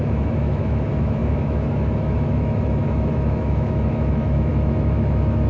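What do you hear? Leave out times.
Volvo B7TL double-decker bus under way, heard from inside the upper deck.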